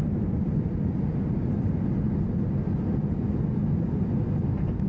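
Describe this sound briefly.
Airbus A320-214's CFM56-5B4 jet engines at takeoff thrust, heard inside the cabin over the wing: a steady low rumble with rushing air as the jet leaves the runway and climbs.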